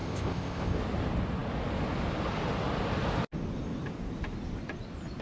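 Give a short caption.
Outdoor rushing noise with a heavy, fluttering rumble of wind on the microphone.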